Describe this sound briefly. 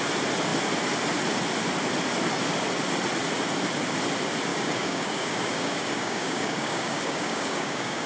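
Simulated flash flood: water rushing down an artificial canyon channel, a steady loud rush that slowly fades.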